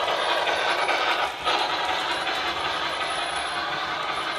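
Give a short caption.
O scale model freight train rolling past.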